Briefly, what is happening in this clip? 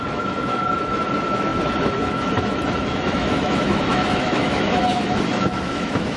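Heritage railway passenger train running along the line, heard from aboard: a steady rumble and rattle of wheels on the rails with some clickety-clack.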